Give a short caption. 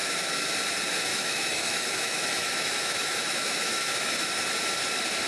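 F-35's Pratt & Whitney F135 turbofan idling on the ground: a steady rushing noise with several high whining tones held over it.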